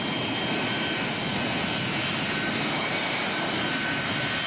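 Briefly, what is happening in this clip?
Jet airliner engines running at low power as the aircraft taxi: a steady rushing noise with several high whining tones.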